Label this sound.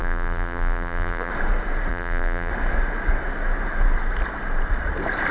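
water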